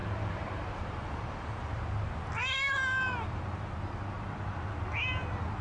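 A seal-point cat meowing twice. The first, about two and a half seconds in, is a long, loud meow that rises slightly and then falls away. A short, quieter meow follows about two seconds later.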